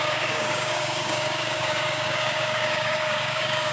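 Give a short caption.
Small engine of a Kamco walk-behind reaper running steadily with a constant pitch while the machine cuts through standing rice.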